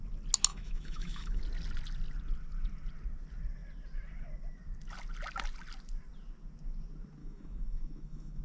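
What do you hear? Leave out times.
Water splashing and trickling in short bursts.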